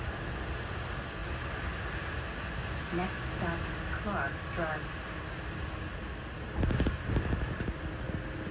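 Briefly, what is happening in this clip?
Cabin sound of a moving 2006 New Flyer electric trolleybus: a steady hum of motor and ventilation fan over road noise.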